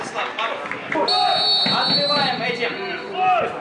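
Referee's whistle blown once, a long steady blast of about two seconds that fades out, signalling the kick-off, with voices around it.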